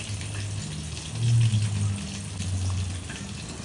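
Steady hiss at the gas stove where duck curry is simmering in a clay pot, with a low hum underneath.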